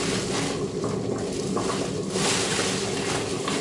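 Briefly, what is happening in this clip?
Plastic bag rustling and leafy greens crackling in irregular bursts as handfuls of wild mustard greens are pulled out and dropped into a pot of boiling broth.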